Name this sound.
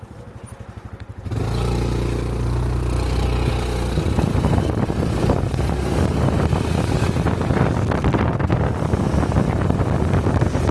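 motorcycle engine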